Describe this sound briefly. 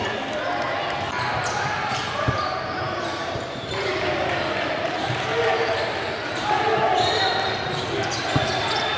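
Live basketball game sound in an echoing gym: indistinct voices of players and spectators, a basketball bouncing on the hardwood floor, and brief high sneaker squeaks on the court.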